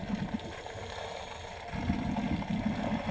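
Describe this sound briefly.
Underwater water noise.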